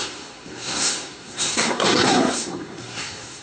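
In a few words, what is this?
knocks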